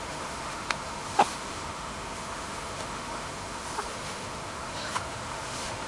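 Silkie chickens giving a few short, quiet clucks while foraging, the loudest about one and a half seconds in.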